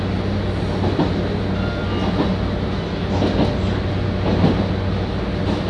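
Train running at speed, heard from inside the carriage: a steady low hum and rumble, with the wheels clacking over rail joints now and then.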